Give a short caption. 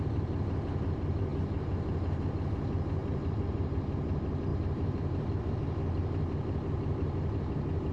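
Caterpillar C13 ACERT inline-six diesel of a NABI 40-foot transit bus, heard from inside the bus, running steadily with no change in pitch.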